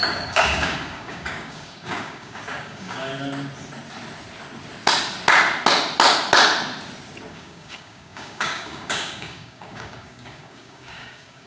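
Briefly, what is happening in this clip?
Table tennis ball clicking off bats and table in a doubles rally, several quick sharp hits.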